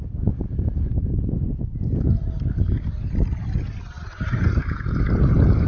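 Wind buffeting the microphone: a loud, uneven low rumble throughout, with a higher hiss joining it near the end.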